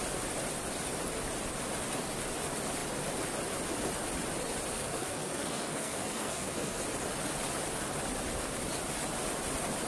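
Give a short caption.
Mountain river water rushing steadily over a small cascade between boulders into a pool.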